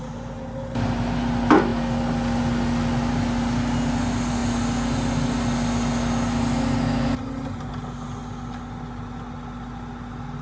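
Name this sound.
excavator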